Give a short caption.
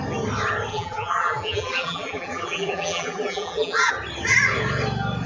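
Birds calling around an open yard: crows cawing among smaller birds chirping.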